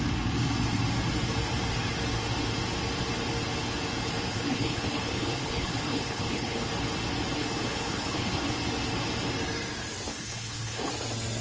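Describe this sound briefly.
Worcester Bosch gas combi boiler running with its case open, firing on hot-water demand: a steady rush of fan and burner noise.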